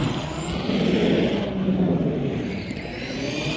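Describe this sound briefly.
Traxxas X-Maxx electric RC monster truck: its brushless motor and drivetrain whine up and down in pitch as it is repeatedly throttled and let off. Tyres rush on asphalt, and a few sudden thuds come as it lands from ramp jumps.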